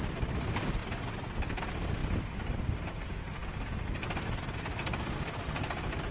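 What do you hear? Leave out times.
Sodi RT8 rental kart engines idling in a queue, a steady low running.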